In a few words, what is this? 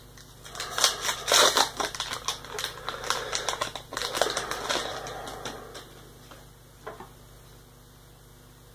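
foil wrapper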